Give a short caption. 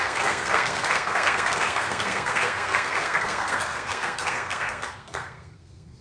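Audience applauding.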